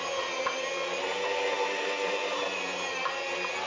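Electric deli meat slicer running, its motor giving a steady hum with several held tones as the spinning blade slices a round piece of meat pushed through on the carriage.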